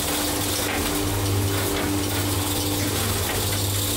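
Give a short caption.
1987 Valmet-OTIS hydraulic elevator in travel: a steady low hum throughout.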